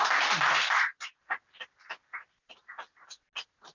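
Audience applause: dense for about a second, then thinning to scattered single claps that die away.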